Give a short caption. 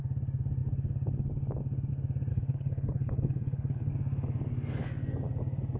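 Motorcycle engine running at a steady cruising speed, heard from the rider's seat, with a fast even pulsing.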